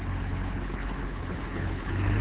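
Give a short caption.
Diesel engine of a JCB 3CX backhoe loader running as the machine drives and manoeuvres, with its revs going up and down.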